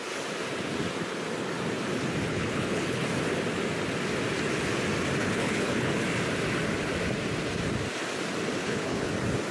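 Sea waves breaking and washing over a stony beach, a surge that swells to its loudest midway and then eases, with wind buffeting the microphone.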